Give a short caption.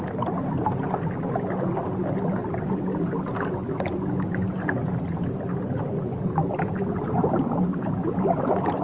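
Sea water heard from below the surface: a steady, muffled low rumble of churning water with faint gurgles and occasional faint squeaks.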